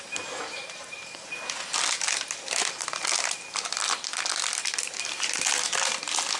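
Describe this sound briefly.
Plastic snack packet crinkling as it is handled in the hands, in irregular crackles.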